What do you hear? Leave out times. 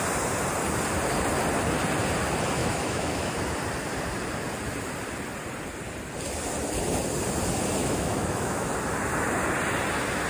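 Ocean surf washing on the beach, swelling and easing as the waves come in, with wind blowing on the microphone.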